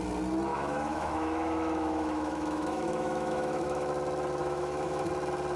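A Factory Five 818S's turbocharged Subaru flat-four engine running on its first start, idling with a slight rise in revs about half a second in, then holding steady.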